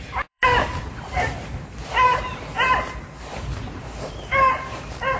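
Beagles barking: about six short barks, mostly in pairs, quieter than a close voice.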